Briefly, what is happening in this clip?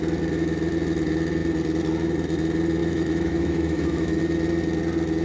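Two Pro Street drag-racing motorcycles idling steadily on the starting line.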